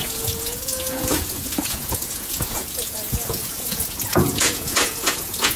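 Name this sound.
water hose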